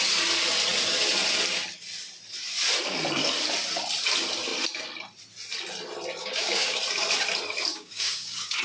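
Water gushing and splashing into a metal pot as raw mutton is rinsed out of a plastic bag, the flow breaking off briefly three times.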